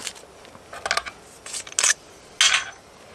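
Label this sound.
handling noise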